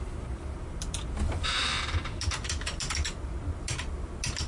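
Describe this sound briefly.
Typing on a computer keyboard.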